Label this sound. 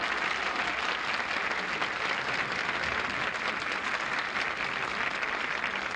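applause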